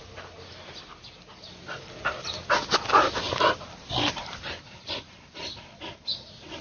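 Jindo dog panting close by with quick, short breaths, strongest about one and a half seconds in.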